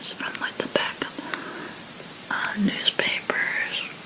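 Soft, close-miked whispering broken by sharp wet mouth clicks from chewing bubble gum.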